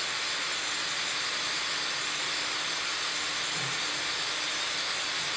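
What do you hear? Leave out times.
Steady hissing machine noise from a running CNC wood-machining cell with a robot loader.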